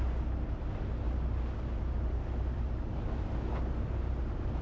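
Motorboat engine running steadily as a low drone, with a steady rush of water and wind over it.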